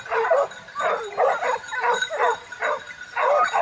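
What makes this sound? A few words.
dogs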